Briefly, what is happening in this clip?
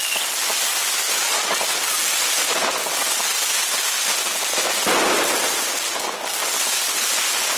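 Fireworks going off all around: a continuous run of bangs and crackling from firecrackers and rockets.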